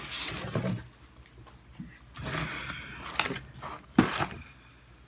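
Cardboard box being handled: rustling and scraping as it is picked up and its flaps move, with one sharp knock about four seconds in.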